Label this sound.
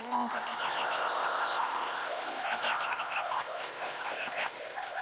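crowd laughter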